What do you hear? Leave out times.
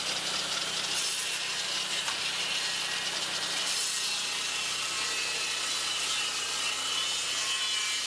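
Lucas swingblade sawmill cutting through a log: the circular blade saws steadily into the wood under load, driven by the mill's petrol engine running at a constant pitch.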